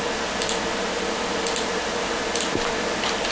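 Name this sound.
computer mouse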